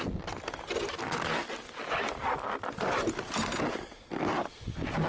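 Footsteps crunching in snow, about two steps a second, as someone walks down wooden deck stairs and out across the yard.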